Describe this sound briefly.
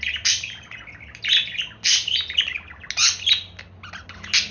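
Budgerigar chirping: runs of short, sharp chirps in quick succession, broken by brief pauses.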